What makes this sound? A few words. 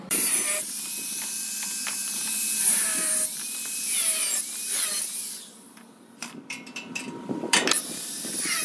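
angle grinder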